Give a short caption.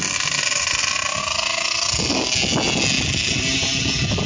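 Small pocket-bike engines buzzing at high revs as the bikes race.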